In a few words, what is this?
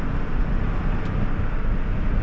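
diesel truck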